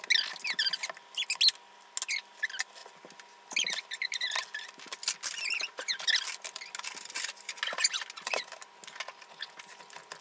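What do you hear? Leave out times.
Fast-forwarded kitchen audio: voices sped up into high-pitched, chipmunk-like chatter, broken by quick clicks and clatter.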